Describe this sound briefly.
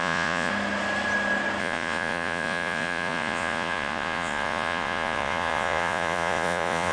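A Class 31 diesel locomotive's English Electric V12 engine working hard under load, growing steadily louder as the train approaches.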